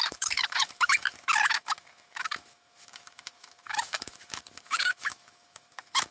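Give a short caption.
Irregular squeaks, scrapes and clicks from a Roland TR-606 drum machine's case and panel being handled and pressed back together, with short quiet pauses between bursts.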